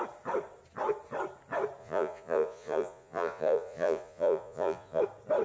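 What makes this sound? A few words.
dog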